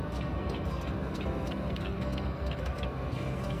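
UD Trucks Quester CGE 370's diesel engine idling steadily, heard from inside the cab, with the air-conditioning fan blowing.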